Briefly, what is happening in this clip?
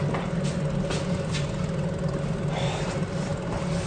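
A steady low hum, with a few faint knocks and rustles as someone walks past.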